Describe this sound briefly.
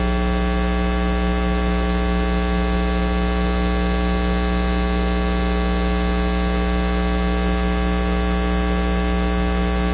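Steady electrical mains hum in the recording, a low buzz with a ladder of higher overtones that never changes in pitch or level.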